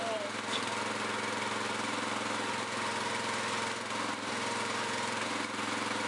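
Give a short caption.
Homemade tractor's small petrol engine running steadily while the hydraulic front-loader cylinders are worked.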